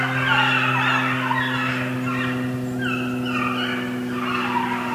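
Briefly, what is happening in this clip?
A pack of rabbit hounds baying as they run a rabbit's scent trail: many overlapping cries, each falling in pitch, over a steady low hum.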